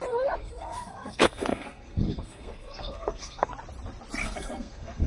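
Hens clucking, with a sharp click about one and a half seconds in and a few low thuds.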